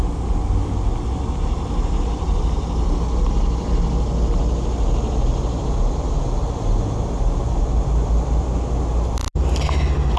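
Steady low outdoor rumble with no clear events in it, broken by a split-second dropout near the end.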